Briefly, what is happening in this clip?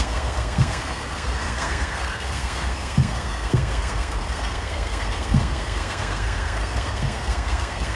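Steady low outdoor background rumble with several faint, soft knocks scattered through it.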